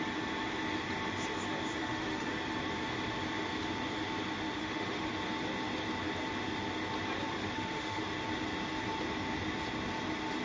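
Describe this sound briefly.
Jet airliner's engines running at taxi power, heard inside the cabin: a steady whine of several constant tones over an even hiss, with no change in pitch or level.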